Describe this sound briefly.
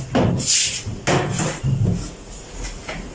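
Knife tapping on a wooden board and pieces of dough being laid into a metal baking tray: scattered knocks.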